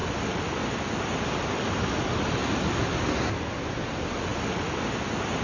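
Torrential rain pouring down in a steady, even rush.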